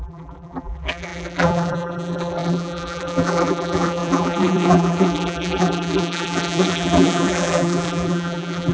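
Skateboard wheels rolling over concrete. The rumble starts sharply about one and a half seconds in and stays loud as the board comes past, with a few knocks along the way.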